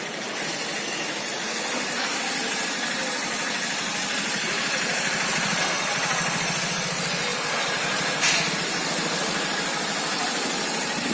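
Mini dal mill machine running: a steady mechanical noise that holds throughout, with a short sharp knock about eight seconds in.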